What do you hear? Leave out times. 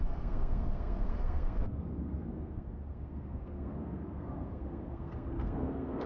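Outdoor city street ambience.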